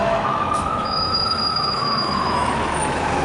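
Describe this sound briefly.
Fire truck siren wailing in slow cycles: the pitch climbs quickly.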